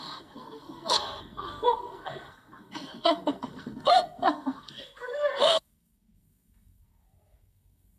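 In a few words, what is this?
laughter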